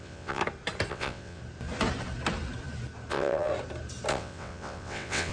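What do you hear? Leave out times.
Kitchen dishes and metal utensils clattering: scattered sharp clinks and knocks.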